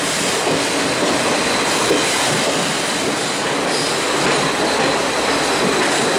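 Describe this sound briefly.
Passenger train coaches running on a curving mountain line, heard from an open coach door: a steady rumble of wheels on the rails with repeated clicks over the rail joints, and wheels squealing on the curves.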